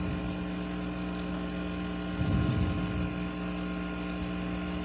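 Steady electrical hum made of several fixed tones, with a brief low thump about two and a half seconds in.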